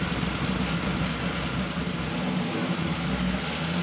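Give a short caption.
First-generation Chevrolet Camaro's engine running on a chassis dyno, its pitch climbing in stages as it is run up, with a long steady stretch between the rises.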